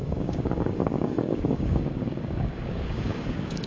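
Steady low rumbling roar of a Falcon 9 rocket's first-stage Merlin 1D engines in flight, with a faint crackle in it.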